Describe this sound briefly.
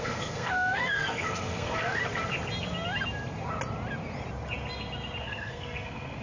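Wood ducks calling.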